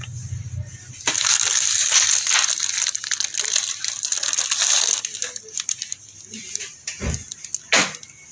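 Plastic wrapping crinkling and rustling as it is handled: a dense run of crackling from about a second in that lasts about four seconds, then scattered single crackles.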